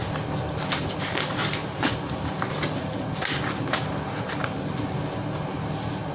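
Banknotes being counted by hand: irregular crisp flicks and snaps of notes peeled from a stack, about a dozen, with soft rustling between them.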